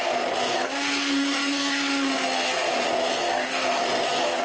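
Immersion (stick) blender running in a tall plastic beaker, blending tomatoes, onion and garlic into a coarse chutney. The motor whine is steady, with a brief dip just before a second in and a change in its hum about halfway through.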